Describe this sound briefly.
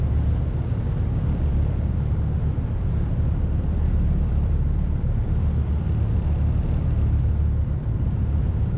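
The George Black ferry's engines running steadily during the river crossing: an even low drone over a steady hiss.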